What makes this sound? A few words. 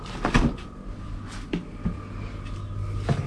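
refrigerator door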